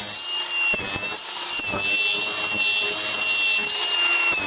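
Power grinder sanding down a weld bead on cast iron: a steady high motor whine over the rasp of the abrasive on the metal.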